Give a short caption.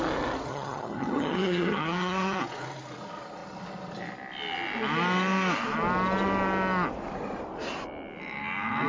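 Cattle mooing.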